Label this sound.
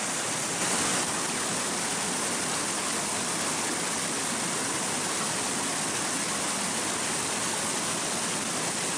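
stream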